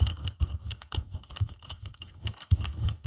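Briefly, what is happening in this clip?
A brayer rolling acrylic paint out over a gel printing plate.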